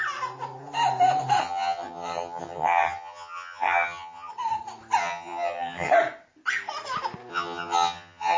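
A toddler laughing in repeated fits, with short breaks between them.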